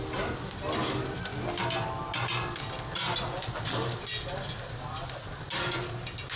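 Glazed pork belly strips sizzling on a charcoal grill grate over direct coals, with fat crackling and popping in many sharp clicks.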